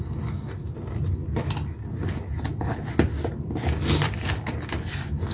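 A person chewing a mouthful of dry roasted peanuts: faint, irregular crunches.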